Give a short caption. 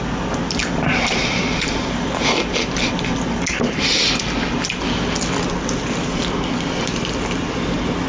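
A person eating naengmyeon-style cold noodles close to the microphone: chewing and slurping, with many scattered wet mouth clicks. The noodles are tough and rubbery, hard to chew through.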